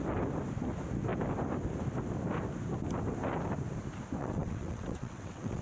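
Wind buffeting the camera's microphone in a steady low rumble, with footsteps crunching on a dirt trail about once a second.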